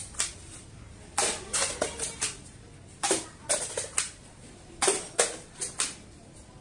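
Toy soft-bullet dart pistol firing, each shot a sharp click, with plastic cups being hit and clattering onto the tiled ground. The clicks come in quick clusters of three to five, about every two seconds.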